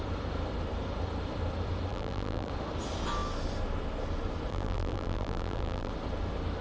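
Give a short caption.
Mercedes city bus running: a steady low engine and road rumble.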